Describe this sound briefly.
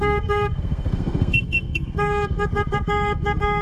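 Horn tooting in two runs of quick beeps, with a shorter, higher-pitched beeping between them, over a motorcycle engine running steadily.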